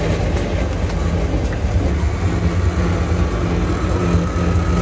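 Pastry deep-frying in a wok of hot oil, a steady sizzle with faint crackles, over the steady low drone of a running engine.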